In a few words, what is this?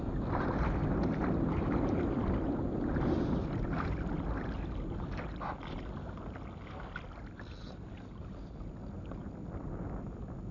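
boat on water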